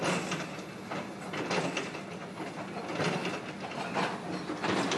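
Hydraulic excavators demolishing a concrete overpass: irregular crashes and crunches of breaking concrete, about one a second, over a steady engine drone.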